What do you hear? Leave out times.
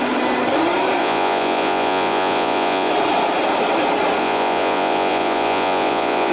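High-powered countertop blender running, pureeing a thick corn sauce.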